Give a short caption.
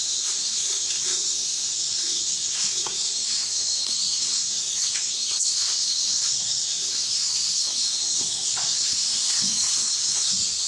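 A steady, high-pitched insect chorus drones without a break.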